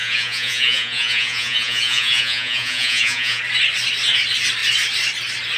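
A flock of budgerigars chattering continuously, many overlapping chirps and squawks at once.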